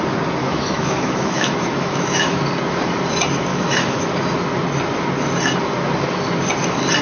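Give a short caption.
A wooden cam-driven kinetic wave machine running.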